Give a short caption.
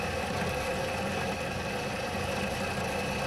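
Small 12-inch bandsaw running and slowly cutting through a plate of aluminium a little over half an inch thick, a steady hum and whine. The blade is a fine-toothed one that is probably too fine for aluminium.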